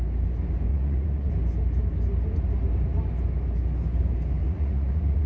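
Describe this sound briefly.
Steady engine drone and road rumble heard inside a heavy truck's cab while cruising on the highway.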